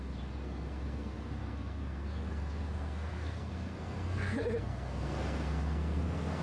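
Street traffic: a vehicle's low rumble swells and then eases off, with a short voice-like call about four and a half seconds in.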